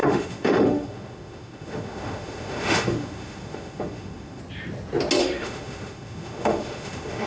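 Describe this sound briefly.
Irregular metal clunks and scrapes of hand tools working bolts and fittings on a Cub Cadet tractor's rear three-point hitch mounting.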